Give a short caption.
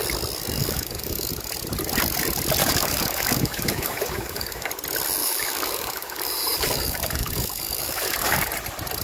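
Wind buffeting the microphone in a steady low rumble, with scattered light clicks from a spinning rod and reel being handled.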